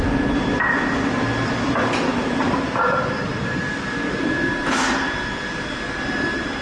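About six sharp knocks and clanks over a steady high-pitched whine, with a low hum under the first half that stops about two and a half seconds in; the loudest knock comes about four and a half seconds in.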